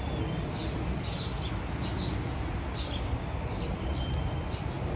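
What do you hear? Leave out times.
Birds chirping briefly here and there over a steady low outdoor rumble that swells now and then.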